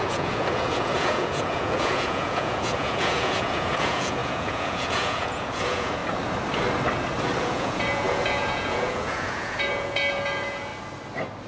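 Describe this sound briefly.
Steam train running with wheels clattering over rail joints.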